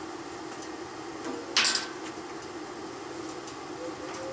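Steady hum of a small inverter stick welder's cooling fan running at idle, with one brief, sharp noise about two seconds in as something is handled at the welding bench.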